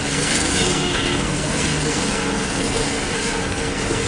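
Bicycle bottle dynamo running against the tyre as the bike is pedalled, a steady whir with a faint hum, generating the current that charges the phone.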